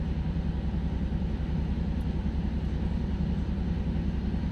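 Buick Reatta's 3.8-litre V6 idling steadily with the air conditioning running: an even low rumble. A few faint small clicks sit over it.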